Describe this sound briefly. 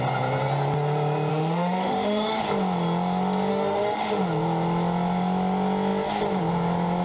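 Fiat Punto engine driven hard on a timed track run, revving up through the gears and dropping back under braking.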